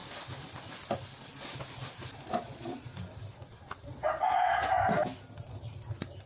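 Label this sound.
frying food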